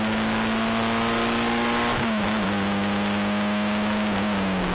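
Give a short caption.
Lada 2107 rally car's four-cylinder engine heard very loud from inside the cabin, driven hard through the gears: the pitch climbs under full throttle and drops sharply at each upshift, several times over.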